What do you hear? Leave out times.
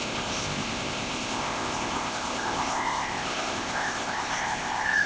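Steady rushing of a shallow, rocky river over rapids.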